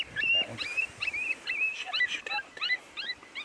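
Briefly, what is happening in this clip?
Chorus of coyote yips and short howls.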